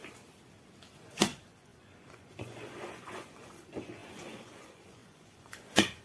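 Hands mixing flour and water for bread dough in a metal basin: soft, faint rustling and squishing, with two sharp knocks about four and a half seconds apart.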